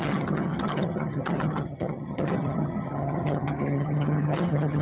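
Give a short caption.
A vehicle jolting along a rutted sandy dirt road, its body rattling and clattering with many sharp knocks.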